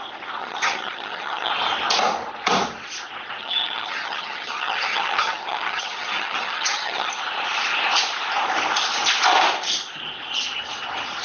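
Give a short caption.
Cardboard box being opened by hand.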